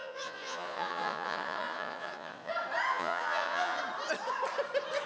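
Audience laughing, a dense mix of many voices, swelling again about two and a half seconds in.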